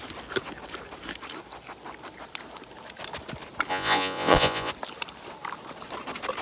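Close-up crunching and chewing of carrot by a black equine, with many small crackles throughout. There is a sharp knock at the very start and a much louder thump about four and a half seconds in, the loudest sound.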